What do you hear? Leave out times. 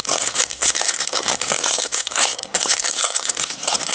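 Foil trading-card pack wrapper being torn open and crinkled by hand.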